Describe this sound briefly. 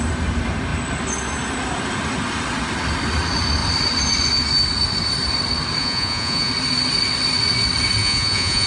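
Historic train hauled by an FS E.656 electric locomotive pulling into a station: a continuous low rumble of wheels on rail.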